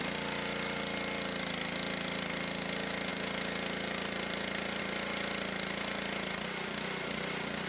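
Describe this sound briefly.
Small-engine pressure washer starting.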